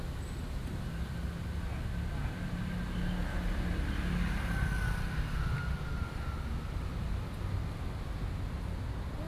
敦親公園, Da'an Dist., Taipei City - in the Park
in the Park, Very hot weather, Bird calls, Traffic noise
28 June 2015, 17:50